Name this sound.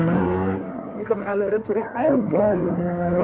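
engine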